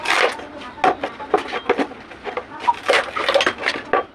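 Knife blade chopping and chipping at a dry bamboo tube: a string of irregular sharp chops, two or three a second.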